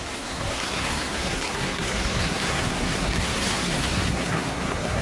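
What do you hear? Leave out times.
A wintry shower of sleet pattering on the tarp overhead, a dense spread of small ticks, with a gusty low rumble of wind underneath.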